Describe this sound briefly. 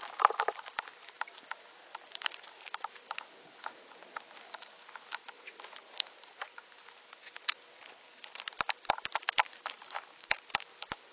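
Stones clacking and scraping against one another and the gravelly ground as they are set down one by one to build a fire-pit ring.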